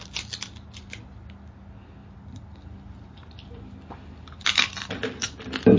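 Small clicks and crackles of cooked crab shell being picked apart by hand, with a denser burst of crackling about four and a half seconds in and a louder knock near the end.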